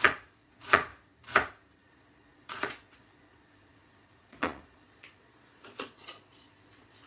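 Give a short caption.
Chef's knife slicing a red onion on a wooden chopping board, each stroke knocking on the board.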